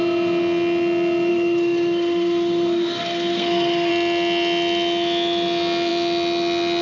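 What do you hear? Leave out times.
Planer-thicknesser running with a loud, steady hum, planing oak frame stock to thickness.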